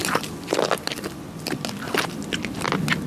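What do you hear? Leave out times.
Buffalo T 24400 boot soles treading on and grinding a pear into wet, gritty pavement. It is a string of irregular wet crunches and squishes.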